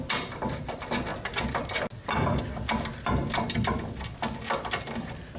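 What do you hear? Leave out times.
Ratchet wrench clicking in irregular spurts, with metal clinks, as the M14 mounting bolts of a Brembo brake caliper are run into the steering knuckle.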